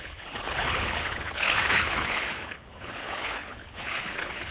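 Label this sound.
snow sliding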